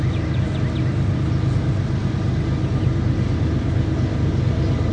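Low rumble of an approaching freight train, not yet in sight, slowly growing louder. A few bird chirps in the first second.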